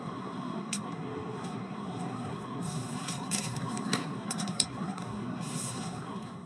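Steady room hum with a few soft clicks and brief rustles as a plastic bucket is handled on a stainless steel worktable; the sound fades out near the end.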